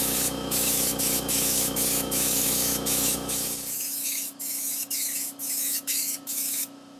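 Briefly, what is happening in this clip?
Air-fed Raptor bed-liner spray gun hissing as it lays on a coat of black liner, in long bursts broken by short pauses where the trigger is released.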